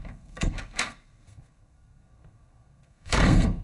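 A door being worked: a few short latch and handle clicks in the first second, then the door shutting with a loud thud about three seconds in.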